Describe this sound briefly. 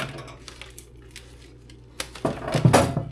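Crinkling and rustling of a bouquet's plastic wrapping as it is pulled off and handled.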